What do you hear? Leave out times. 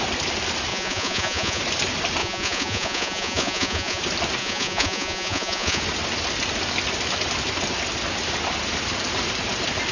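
Steady rain falling: an even, unbroken hiss with many small drop ticks scattered through it.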